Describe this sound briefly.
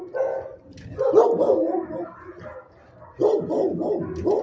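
Shelter dogs barking in their kennels: an almost unbroken run of barks.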